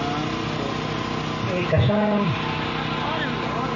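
A voice speaking briefly through a PA microphone about two seconds in, over a steady droning hum made of many level tones.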